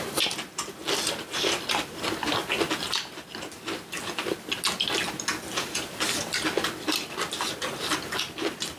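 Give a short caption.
Eating sounds at a table: cutlery clicking and scraping against dishes and bowls in short, irregular clicks.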